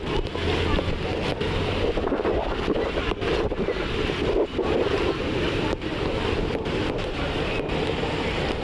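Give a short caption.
Steady rushing noise of heavy rain and wind buffeting the phone's microphone over a flooded street.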